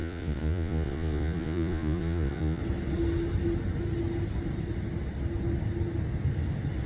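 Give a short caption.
Steady low rumble of airport and road traffic.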